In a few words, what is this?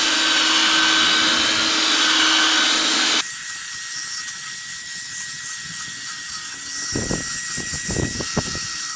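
power drill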